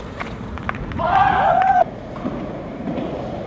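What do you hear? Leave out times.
Skateboard wheels rolling over concrete and stone paving, broken by sharp clacks of the board and landings.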